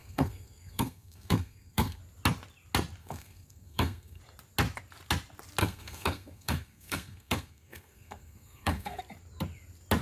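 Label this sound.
hand tool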